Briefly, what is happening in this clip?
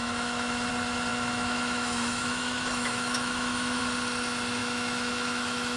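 Service truck running with its PTO engaged, the hydraulic system driving the crane boom up, giving a steady, even machine hum with a few faint clicks.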